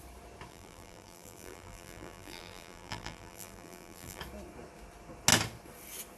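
Cookware handling on a stove: light clicks and scrapes as a silicone spatula turns a tortilla in a nonstick frying pan, then one sharp knock about five and a half seconds in.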